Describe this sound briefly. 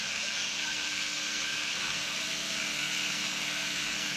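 XY-OQ-7000K double-deck automatic serviette folding machine running at a constant speed: a steady mechanical whirr and hiss with a few constant hum tones underneath, unchanging throughout.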